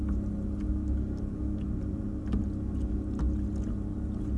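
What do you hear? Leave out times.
Small DIY electric underwater thruster on a kayak running steadily at half power: an even hum with two held tones over a low rumble.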